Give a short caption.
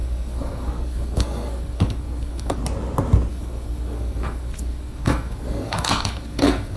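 Plastic LEGO bricks being handled and snapped onto a baseplate: irregular sharp clicks and light clatter.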